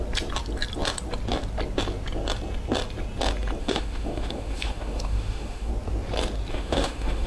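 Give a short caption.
Chewing a mouthful of sesame seeds mixed with passion fruit pulp.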